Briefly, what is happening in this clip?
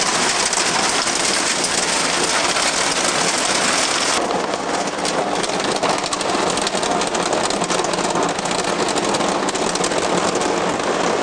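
Hail pelting down: a steady, dense clatter of hailstones striking the ground, roof and siding.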